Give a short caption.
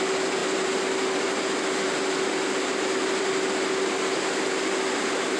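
Subway car standing in the station with its doors open, its air-conditioning and on-board equipment running: a steady rushing noise with one constant hum tone.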